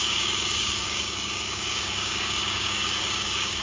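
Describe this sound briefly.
Fengda airbrush spraying paint in four spells of hiss.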